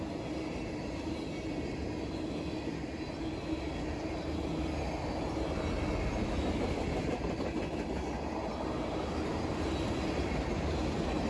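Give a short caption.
Freight train of loaded tank cars rolling past close by.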